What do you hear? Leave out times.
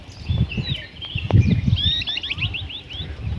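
Several wild birds singing and chirping in a mix of quick repeated chirps and trills.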